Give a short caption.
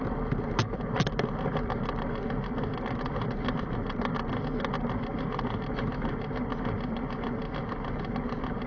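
Steady wind noise over the microphone of a handlebar-mounted camera on a bicycle riding along a paved road, mixed with road noise, and a few sharp clicks and rattles from bumps.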